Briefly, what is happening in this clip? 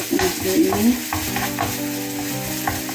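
Minced garlic sizzling lightly in hot oil in a nonstick wok while a nylon slotted spatula stirs it, with several sharp taps and clicks of the spatula against the pan and a few bouts of scraping.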